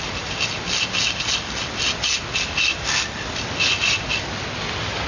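Garden hose jet spraying water onto a painted tumbler: a steady hiss with irregular splashing surges several times a second as the stream moves over it, rinsing the dish-soap-coated spray paint off.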